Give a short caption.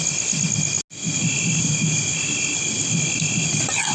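Night insects, crickets, chirping steadily at several high pitches in overlapping pulsing trills.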